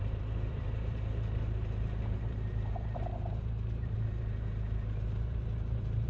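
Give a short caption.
Heavy diesel prime mover engine running steadily at low revs as the truck slowly tows a tram on a multi-axle low-loader trailer.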